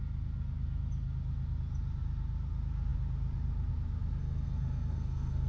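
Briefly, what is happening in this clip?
Freight train approaching on diesel locomotives, the engines' low drone growing louder.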